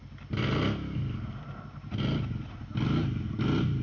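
ATV engine revving in repeated bursts, about four surges over a steady low running note, as the quad sits bogged in a deep mud rut.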